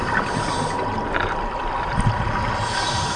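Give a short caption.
Scuba diver breathing through a regulator underwater.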